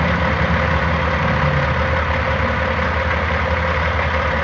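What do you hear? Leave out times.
Heavy diesel engines running steadily: a semi truck idling and a Hitachi Zaxis 270 excavator working as it swings its bucket over the truck's container.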